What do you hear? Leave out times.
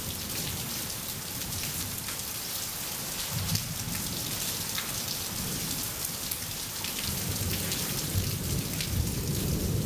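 Steady rain falling on wet pavement, with low rolling thunder swelling up several times.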